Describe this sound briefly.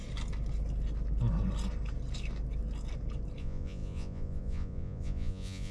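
A man biting and chewing crispy fried chicken wings.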